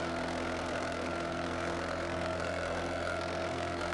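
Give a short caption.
RPS Hawk 250's single-cylinder four-stroke engine running through a decatted CRF230 exhaust, holding a steady pitch at an even road speed, picked up by a mic on the handlebar.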